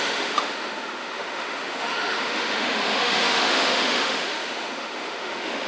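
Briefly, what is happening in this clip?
Ocean surf washing in on a sandy cove, swelling and easing with the sets of waves. A few short sharp clicks stand out.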